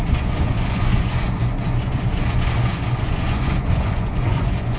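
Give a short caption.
Diesel locomotive engine running steadily under way, a deep, even drone.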